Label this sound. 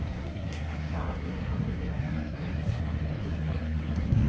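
wind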